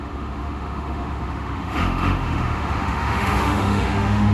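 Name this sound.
car exhaust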